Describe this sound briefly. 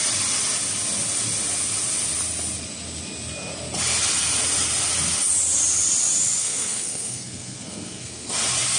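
Maxi roll tissue paper band saw cutting machine running.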